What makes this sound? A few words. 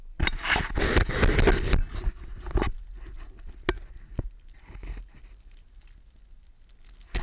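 snow scraping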